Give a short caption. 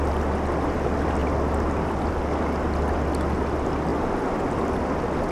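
A shallow, rocky river rushing over stones in riffles: a steady, unbroken rush of flowing water.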